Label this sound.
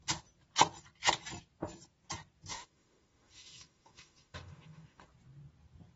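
kitchen knife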